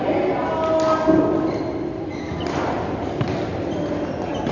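Badminton hall between rallies: indistinct voices in the first couple of seconds, then a few sharp clicks of rackets striking shuttlecocks, echoing in the large hall.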